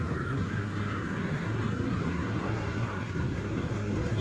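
Steady rushing wind noise on the microphone of a camera moving along a road, mixed with passing road traffic.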